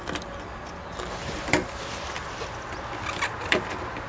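A few faint clicks and knocks as an air filter element is worked by hand into a tractor's air cleaner housing, against near silence.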